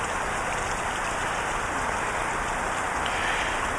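Steady, even rushing noise of running water, without change or break.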